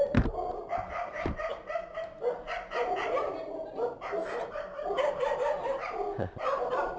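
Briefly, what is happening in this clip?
Dog barking repeatedly in short calls, with a few sharp knocks in between.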